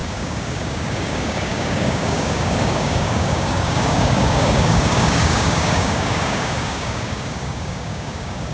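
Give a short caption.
Ocean surf breaking and washing onto a beach, with wind buffeting the microphone.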